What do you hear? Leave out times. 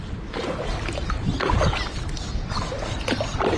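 Double-bladed kayak paddle dipping into the water stroke after stroke.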